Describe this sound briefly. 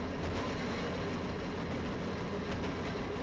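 Train SHX 4033 running along the track, heard from on board: a loud, steady mix of engine drone and wheel-on-rail noise that does not let up.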